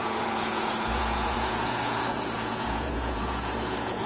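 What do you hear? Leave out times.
Diesel engines of a Sea Cat anti-pollution work boat running steadily under way, a continuous engine drone with a heavy wash of noise.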